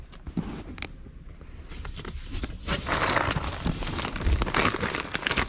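Plastic packaging crinkling and rustling as goods are handled and pulled from a box, with denser rustling about two and a half seconds in and again near the end.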